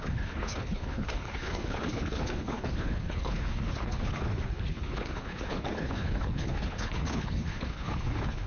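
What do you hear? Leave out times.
Wind rushing over the microphone of a camera on a downhill mountain bike ridden fast, with tyre noise and a constant rattle of knocks as the bike runs over rough dirt and rocks.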